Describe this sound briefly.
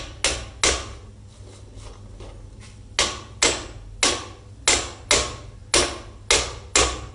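Small wooden toy mallets knocking the pegs of a wooden pound-a-peg bench.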